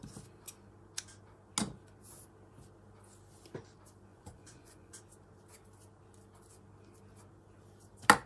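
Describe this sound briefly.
Hand-sewing supplies being handled while fresh embroidery thread is fetched and cut: a few scattered short rustles and small clicks.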